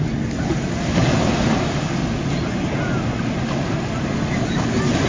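Small sea waves breaking and washing up the sand, swelling about a second in and again near the end, with wind rumbling on the microphone.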